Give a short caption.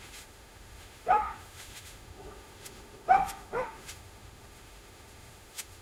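A dog barking: four short barks.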